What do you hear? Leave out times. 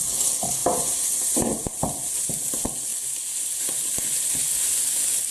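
Raw minced meat sizzling loudly as it hits hot oil in a non-stick frying pan.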